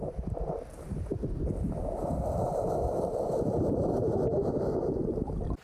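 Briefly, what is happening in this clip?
Muffled underwater rumble of river water, sand and gravel being churned as a hand digs and fans sediment on the riverbed toward a sifting screen. It swells and eases in several surges.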